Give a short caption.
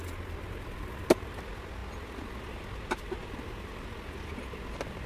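A few sharp, separate taps of a hammer on a pointed awl, unevenly spaced.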